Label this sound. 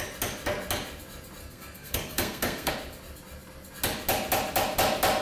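power hammer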